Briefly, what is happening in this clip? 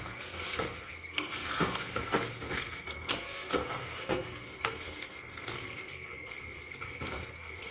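A spatula stirring chicken curry with jackfruit seeds in a metal kadai, scraping and knocking against the pan at irregular intervals, over a faint sizzle of the frying gravy.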